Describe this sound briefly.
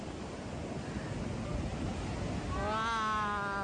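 Steady rush of a waterfall.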